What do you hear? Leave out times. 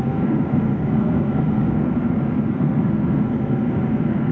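Steady in-flight cabin noise of a Boeing 777-300ER at cruise: a low, even roar of airflow and its GE90 engines.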